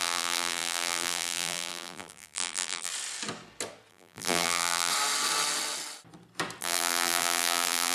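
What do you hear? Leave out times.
Small cordless electric screwdriver whining in several long runs as it backs out the screws holding a laser printer's scanner glass, its pitch shifting as the load on the screw changes.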